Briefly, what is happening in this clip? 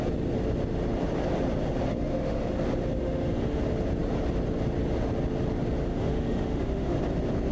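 Kymco Quannon 125 motorcycle's single-cylinder four-stroke engine running steadily at cruising speed, its pitch shifting slightly now and then, with heavy wind rush over the helmet-mounted microphone.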